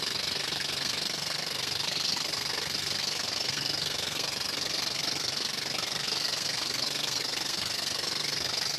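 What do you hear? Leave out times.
Outrigger bangka's inboard engine running steadily at cruising speed, with water rushing along the hull.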